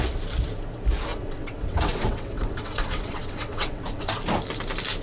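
Cardboard trading-card box being handled, with scattered knocks and taps, then a foil card-pack wrapper starting to crinkle near the end.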